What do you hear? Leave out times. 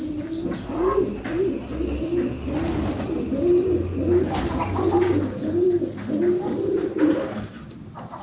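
Doves cooing.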